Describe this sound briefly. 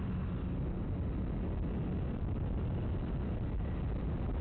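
FPV model aircraft's motor and propeller in flight, heard through its onboard camera's microphone, with a steady low hum under loud, constant wind rush.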